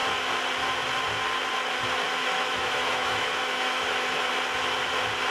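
Personal single-serve blender running steadily, its motor held on with a constant whine as it blends a watery green smoothie of kale and other greens.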